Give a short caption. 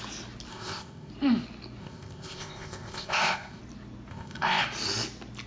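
A man eating a cheese-sauce-covered chicken leg: chewing with mouth noises, two sharp breaths, and short hummed moans of enjoyment.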